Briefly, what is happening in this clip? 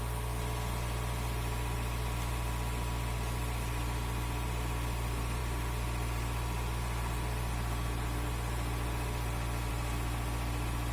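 A JCB backhoe loader's diesel engine running steadily as the machine drives slowly, heard from inside the cab: a constant, loud low drone that does not change in pitch.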